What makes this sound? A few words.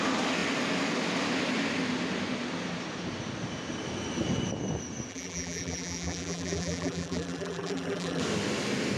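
passenger train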